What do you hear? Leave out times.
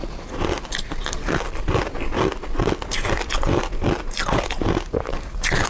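Close-up crunching and chewing of powder-coated reshaped ice: a frozen block of crushed ice bitten and chewed in quick, dense, irregular crunches.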